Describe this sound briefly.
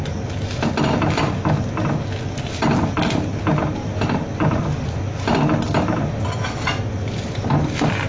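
Steel spoon tapping and scraping on an iron tawa as toasted sandwiches are pressed and turned, in short clusters of clicks and scrapes with pauses between them.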